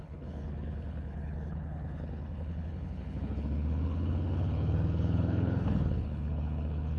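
Harley-Davidson Street Bob's V-twin engine pulling away under throttle, its pitch climbing steadily for several seconds. About five and a half seconds in it dips as the bike shifts up, then runs on steadily at a lower pitch.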